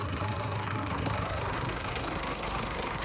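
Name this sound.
tractor engine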